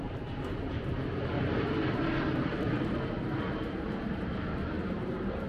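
Steady rumble of a passing vehicle, swelling about two seconds in and then easing off slightly.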